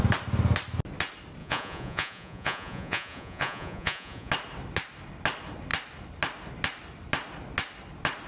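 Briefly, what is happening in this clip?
Hammer blows on a red-hot leaf-spring machete blade against a steel post anvil.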